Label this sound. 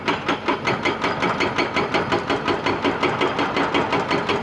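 hydraulic breaker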